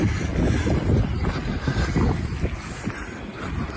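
Wind buffeting the microphone: an uneven low rumble that gradually fades.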